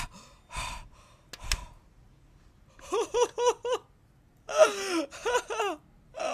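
A man's excited wordless vocalizing as he breaks a triangle cleanly out of a honeycomb sugar candy. A few sharp breaths come first. From about two and a half seconds in there is a quick run of short, pitched laugh-like yelps, about five a second, then drawn-out cries that fall in pitch.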